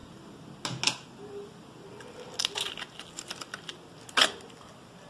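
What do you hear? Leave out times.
Small plastic slime tub being opened and handled: clicks and crackles of its snap-on lid and thin plastic walls.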